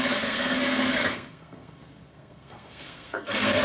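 Sewing machine stitching a seam that joins two denim jeans hems. It runs for about a second, stops for about two seconds, then starts up again near the end.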